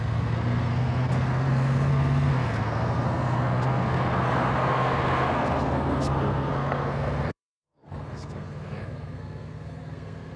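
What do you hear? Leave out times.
A motor vehicle's engine running with a steady low hum whose pitch steps up and down a couple of times.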